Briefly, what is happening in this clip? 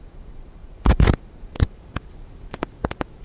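Steady static hiss broken by irregular sharp crackles and pops.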